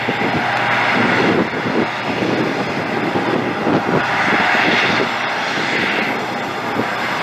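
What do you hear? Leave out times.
Diesel-electric freight locomotives running as they haul a container train past.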